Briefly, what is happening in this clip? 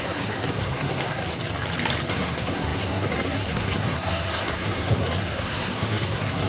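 Fish-head and chana dal curry simmering softly in a kadai on a gas stove, a steady low bubbling.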